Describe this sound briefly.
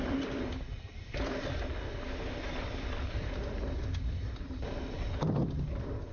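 Wind rushing over the camera microphone and knobby tyres of a Trek Slash mountain bike rolling fast down a dirt and gravel trail, a steady rushing rumble.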